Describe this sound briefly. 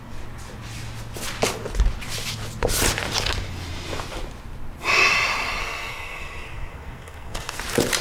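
Paper crinkling and rustling as it is handled, with scattered light clicks and knocks.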